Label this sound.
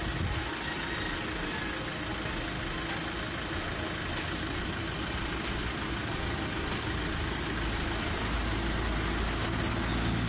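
vehicle engine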